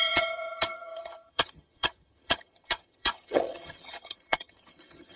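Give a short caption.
A steel bar chipping at a rock ore vein with repeated sharp metal-on-rock strikes.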